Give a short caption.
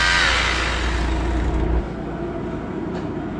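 A steady low machine hum.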